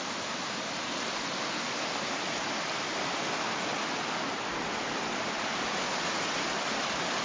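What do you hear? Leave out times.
Rushing water.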